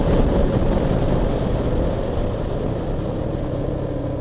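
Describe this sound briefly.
Motorcycle at high road speed.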